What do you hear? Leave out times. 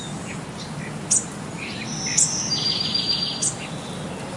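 Birdsong.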